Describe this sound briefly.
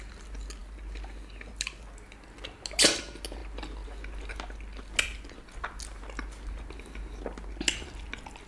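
Close-up eating sounds of fufu with ogbono and okro soup eaten by hand: chewing and wet mouth noises, with many short sharp smacks and clicks scattered irregularly throughout.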